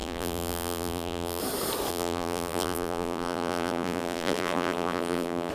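Wind and road noise from a Veteran Lynx electric unicycle rolling along a dirt trail, its tyre running over the packed dirt, with a faint steady hum. The noise is loudest right at the start and fades down over the first few seconds.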